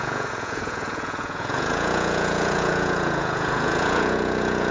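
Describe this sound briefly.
Small single-cylinder four-stroke engine of a mini ATV, a Predator 212, running under load as it rides, its note rising and falling with the throttle and dropping briefly several times as the throttle is eased off.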